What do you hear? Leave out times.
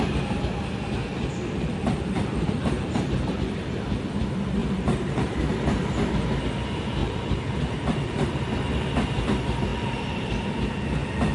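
Trenord Caravaggio double-deck electric multiple unit running past along the platform, its wheels clattering over the rail joints with a steady rumble. A faint high whine comes and goes over the rumble.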